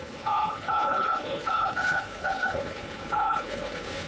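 Smartphone keypad touch-tones (DTMF) as a phone number is dialed: about seven short two-note beeps at uneven intervals, one per key pressed.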